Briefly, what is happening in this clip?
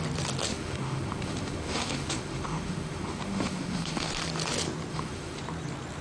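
A dachshund gnawing on a dry, fibrous chew, in several short bursts of crackling, crunching clicks with pauses between.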